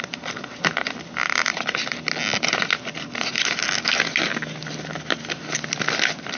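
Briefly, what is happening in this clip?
Plastic toy wrapper being handled and pulled at by hand: irregular crinkling and rustling with scattered small clicks.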